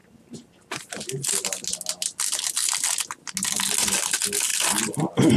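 Foil trading-card pack wrapper being torn open and crinkled: a dense run of crackles lasting about four seconds.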